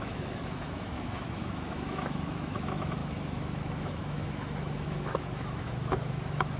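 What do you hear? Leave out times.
A chicken clucking.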